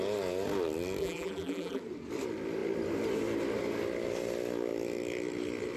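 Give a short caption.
Engines of two small hatchback cars running at high revs as they circle the wall of a well-of-death drum, the pitch rising and falling in quick waves.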